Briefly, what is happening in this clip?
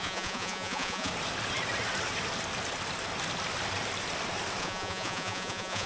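Steady rush of flowing water, with gulls calling faintly now and then.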